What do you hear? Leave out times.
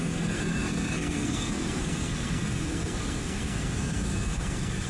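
Low outdoor rumble that swells and eases, with a few faint high whistling tones over it.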